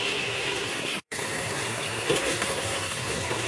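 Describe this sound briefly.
Raw chicken pieces sizzling in hot oil with fried onions and ginger-garlic masala in a pan, stirred with a spatula: a steady frying hiss.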